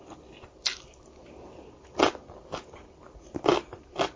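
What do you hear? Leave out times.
Close-miked eating sounds.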